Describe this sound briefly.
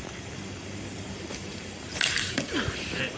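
An aluminium baseball bat striking a pitched ball.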